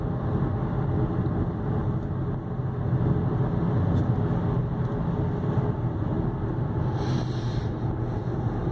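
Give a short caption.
Car engine and road noise heard inside the cabin while the car slows from about 100 to 50 km/h, the engine speed easing from about 2000 to 1000 rpm.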